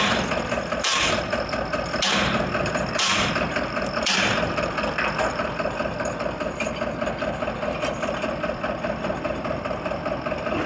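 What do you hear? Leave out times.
Diesel engine of a tractor-mounted borewell rig running steadily at idle.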